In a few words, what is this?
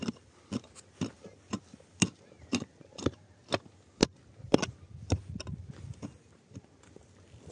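pickaxe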